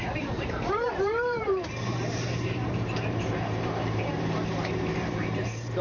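Boat engine running with a steady low hum, which stands out clearly from about one and a half seconds in, under loud wind and rushing-water noise.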